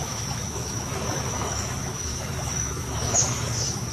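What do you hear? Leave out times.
Steady, high-pitched chorus of insects, with a few faint splashes and small sharp sounds from white-tailed deer wading and drinking in shallow pond water.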